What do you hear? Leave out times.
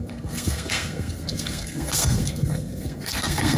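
Pomeranian puppies eating dry kibble from small plates: scattered clicks and knocks of kibble and plates.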